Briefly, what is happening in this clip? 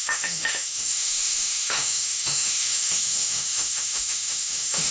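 Chopped leek sizzling in hot oil in a stainless steel pan, stirred with a wooden spoon that scrapes and knocks against the pan.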